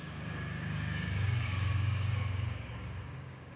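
A motor vehicle passing by: its engine hum grows louder, peaks about one and a half seconds in, then fades away.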